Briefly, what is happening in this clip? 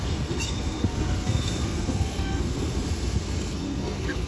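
A train moving along the track with a steady, heavy low rumble of locomotive and wagons.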